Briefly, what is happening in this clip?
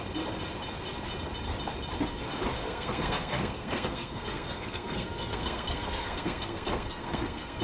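Freight train of tank cars rolling past at a grade crossing: a steady rumble of steel wheels on rail, with clicks of wheels over rail joints.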